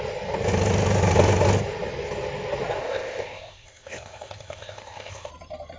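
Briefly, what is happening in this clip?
Powertrac tractor's diesel engine revved up by the driver trying to pull the bogged tractor out of the mud.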